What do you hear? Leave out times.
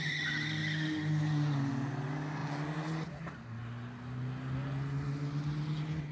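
Car engines idling at a drag-race start line, with occasional revs rising and falling.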